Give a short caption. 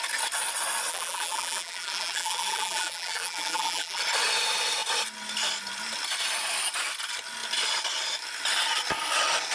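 Vertical bandsaw cutting thin aluminum sheet: a steady, high rasping of the blade through the metal over the running saw.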